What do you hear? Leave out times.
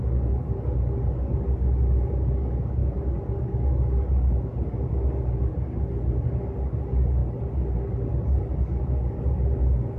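Steady low mechanical rumble and hum with a few constant tones, unchanging throughout.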